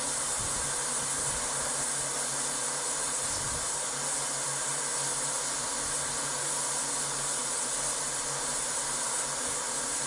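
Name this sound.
steam locomotive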